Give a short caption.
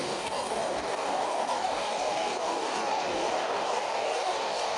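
A rake of Pullman coaches passing at speed, wheels running and clattering on the rails.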